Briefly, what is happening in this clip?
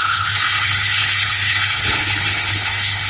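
Tap water running steadily as a shaving-soap puck is rinsed under it.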